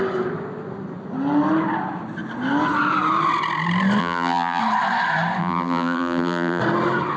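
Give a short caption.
Chevrolet Corvette V8 engine revving hard through a cone course, its pitch climbing and falling back again and again as the driver accelerates and lifts between turns, with tires squealing through the corners.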